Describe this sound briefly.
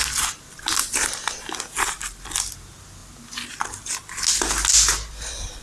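Homemade glue-and-starch slime squeezed, stretched and pulled apart by hand, giving irregular small crackles, pops and sticky snaps.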